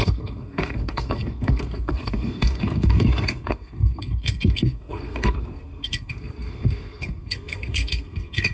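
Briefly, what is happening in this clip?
Small metal clicks and clinks of a nut, washer and ring crimp terminal being handled and fitted by hand onto the threaded terminal stud of a galvanic isolator.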